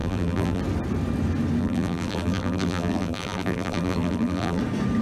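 Vintage Sóller electric tram and its open trailer car rolling past on street rails: a steady low rumble of wheels on track, with a few sharp clicks about halfway through.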